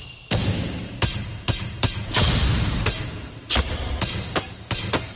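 Irregular sharp knocks and thuds, roughly two a second, over a low rumble, with a steady high beep at the start and again about four seconds in.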